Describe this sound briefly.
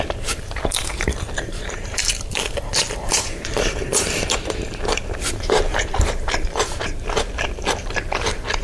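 Close-miked eating of adobo pork ribs by hand: chewing and biting with many short, sharp crunches and clicks.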